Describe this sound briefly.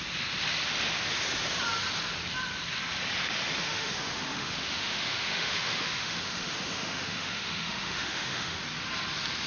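Small sea waves washing onto a sandy beach.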